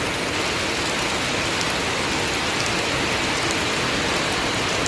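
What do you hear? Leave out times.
Steady rain falling on grass and puddles.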